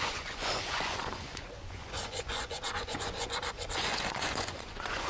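Scraping and rubbing sounds, with a quick run of scratches about halfway through and a louder scrape shortly after.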